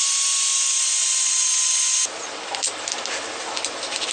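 Angle grinder disc grinding a small steel rod spinning in a drill press chuck: a steady hiss with a high whine that cuts off suddenly a little over two seconds in. After it come a few light, sharp clicks of a small metal pin being handled in a switch lever.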